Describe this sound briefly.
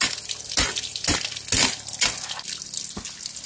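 Rough stones knocking together as they are set by hand.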